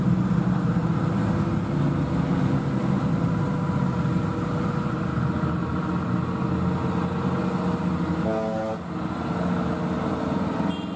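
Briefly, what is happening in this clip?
Diesel engine of a heavily loaded Fuso truck labouring slowly up a steep hill.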